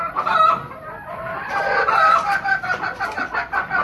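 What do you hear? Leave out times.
Flock of Golden Misri hens and roosters clucking throughout, with roosters crowing now and then.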